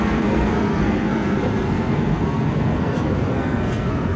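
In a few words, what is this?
sliding door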